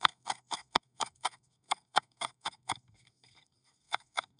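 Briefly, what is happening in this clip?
Kitchen knife chopping fresh dill and green onions on a wooden cutting board.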